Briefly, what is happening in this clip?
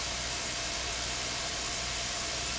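Excavator-mounted rock drill attachment drilling continuously into granite, a loud, steady hammering din over the excavator's running engine.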